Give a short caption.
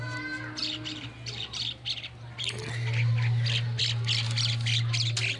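Birds squawking and chirping, with newspaper sheets rustling as they are folded into a large paper airplane and a steady low hum.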